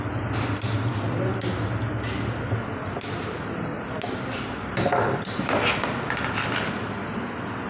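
A hand-held PPR pipe cutter clicking as its jaws are worked through a green PPR plastic pipe. There are sharp single clicks about once a second, then a quicker run of clicks and snaps about four and a half seconds in, as the blade closes through the pipe.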